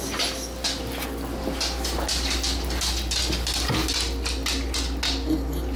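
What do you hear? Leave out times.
Irregular rapid clicking of a dog's claws on a hardwood floor as it trots after its food, mixed with light clinks from a metal food bowl being carried.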